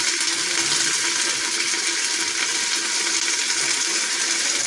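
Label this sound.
frying meat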